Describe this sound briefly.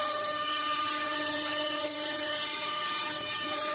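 CNC router spindle milling a metal plate: a steady whine made of several held tones over the hiss of the cut.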